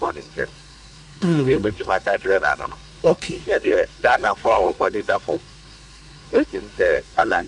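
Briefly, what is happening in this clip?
A man talking, in short phrases with brief pauses, over a steady electrical mains hum.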